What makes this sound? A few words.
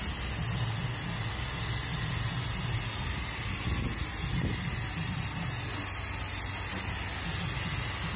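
crane engine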